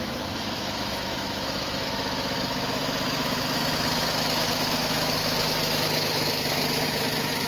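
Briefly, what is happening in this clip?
A motor running steadily.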